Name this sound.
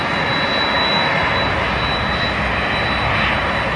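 jet engine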